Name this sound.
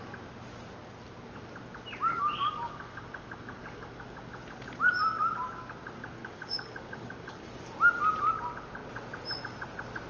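bird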